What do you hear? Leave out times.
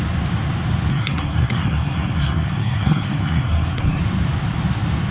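Steady low rumble with a hiss above it, holding an even level.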